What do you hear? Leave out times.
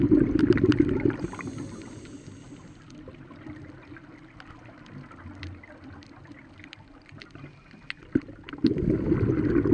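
Scuba regulator breathing underwater.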